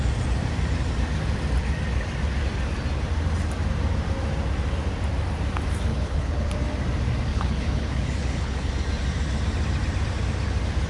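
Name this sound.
diesel locomotive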